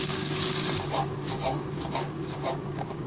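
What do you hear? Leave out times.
Sliced onions sizzling in hot oil in a pot.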